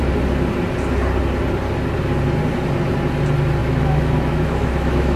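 Steady low hum with a faint hiss over it: background room noise, even and unchanging.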